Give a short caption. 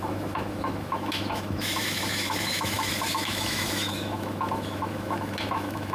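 Potter's wheel spinning with a steady low hum while a clay cup is shaped on it by wet hands and a rib tool.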